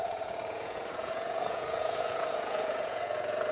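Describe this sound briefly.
A vehicle engine running at a steady pitch.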